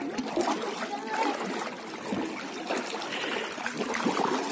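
Lake water lapping and trickling against a stone edge, with many small irregular splashes.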